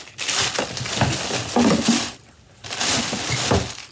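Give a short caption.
A bag rustling and crinkling as it is rummaged through, with a few sharp crackles or knocks.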